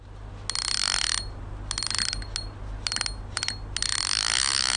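Fishing reel's drag clicking in rapid bursts as line is pulled off. About four seconds in it becomes one continuous run: a fish taking line against the drag.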